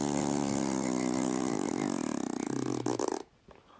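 A person blowing a long, loud raspberry, lips buzzing, which cuts off abruptly about three and a half seconds in.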